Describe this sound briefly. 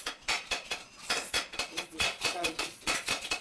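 Indistinct voices of children and adults talking in a small room, with frequent crackling handling noise.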